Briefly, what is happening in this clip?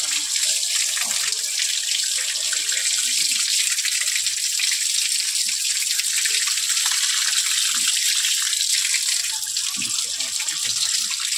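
Water running and splashing steadily, like a tap left running.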